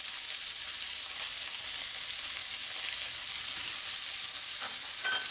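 Chopped onions sizzling steadily in hot ghee with cumin seeds in a frying pan as they are stirred with a silicone spatula. This is the start of the tadka, the onions frying in the hot fat.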